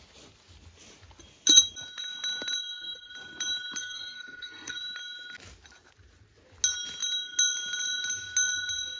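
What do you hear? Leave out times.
Small bell on a cow's collar ringing again and again at an uneven pace as the cow walks and grazes.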